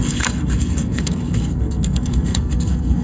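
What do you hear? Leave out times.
Plastic electrical connectors being pushed onto fuel injectors by hand, with scattered sharp clicks as they seat and handling noise from the wiring harness, over a steady low hum.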